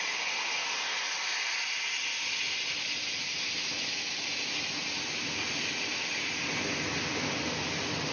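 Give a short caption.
Steady loud hiss of live steam exhausting to the atmosphere from the steam-driven changeover servo on a System Winterthur compound rack locomotive, as its piston moves the rotary valves into compound (rack) working.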